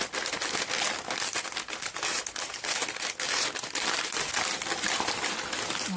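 Kraft-paper padded envelope being torn open and crumpled by hand while a plastic-wrapped parcel is pulled out of it: a continuous run of irregular crinkles and crackles.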